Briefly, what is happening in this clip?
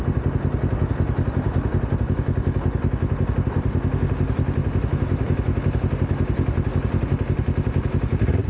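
Kawasaki Ninja 250R's parallel-twin engine idling with a steady pulsing exhaust note while the bike is stopped.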